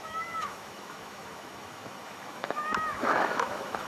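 A bird calling twice, with short calls that hold their pitch and dip at the end: one about half a second in, the other about three seconds in. A few sharp clicks and a brief rustle come around the second call.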